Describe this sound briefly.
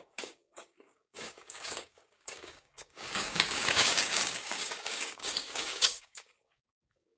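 Aluminium foil and a paper wrapper around a kebab sandwich crinkling as it is handled, with bites and chewing between: short rustles.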